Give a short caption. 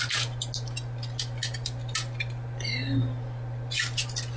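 A styrofoam takeout clamshell and its wrapping being handled and opened. Irregular rustles, crinkles and sharp clicks.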